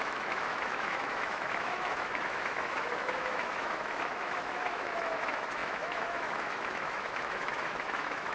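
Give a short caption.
Live opera-house audience applauding steadily throughout, with a few voices calling out over the clapping.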